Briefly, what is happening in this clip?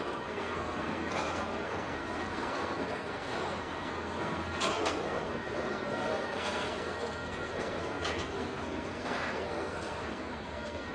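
Covered grain hopper cars of a long freight train rolling steadily past, a continuous rumble of wheels on rail. A few sharp metallic clanks come at irregular intervals.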